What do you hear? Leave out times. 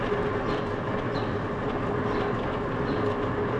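A bicycle rolling along paved road, heard from a camera on the ride.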